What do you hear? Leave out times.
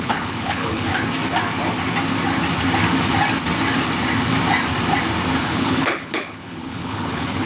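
A metal fork scraping and clinking against an aluminium frying pan as spaghetti is tossed with the egg and cheese mixture for carbonara, with short clatters of pan and utensils over a steady background hum.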